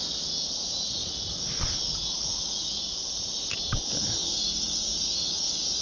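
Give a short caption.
Steady chorus of insects, a dense high-pitched buzz that goes on without a break.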